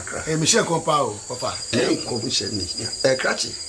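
Crickets chirping in a steady high trill, with a man talking over them.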